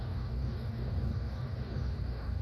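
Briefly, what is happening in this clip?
Double-stack intermodal container train's well cars rolling past on the main line, a loud, steady low rumble of wheels on rail.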